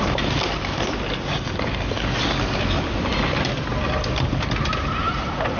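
Ice hockey sticks clacking against the puck and the ice, with skate blades scraping. Sharp knocks come irregularly throughout.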